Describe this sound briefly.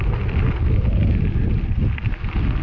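Bicycle tyres crunching over a loose gravel road, with a steady rumble of wind on the microphone.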